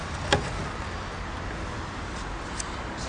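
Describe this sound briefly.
Scattered small clicks, taps and light knocks of hands handling cable, connectors and tools at the motor housing of a roof-mounted automatic satellite dish.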